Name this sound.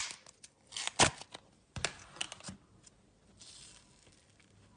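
slime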